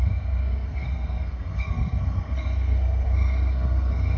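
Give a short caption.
Caltrain EMD F40PH diesel locomotive No. 900 approaching, its engine's low rumble growing steadily louder.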